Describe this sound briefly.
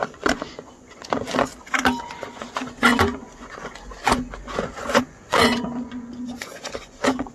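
Irregular plastic clicks and knocks from the housing and gear-tray mounts of a Philips Iridium street light being handled with gloved hands.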